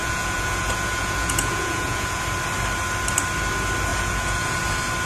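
Two faint computer mouse clicks, about two seconds apart, over a steady hiss with a constant thin whine.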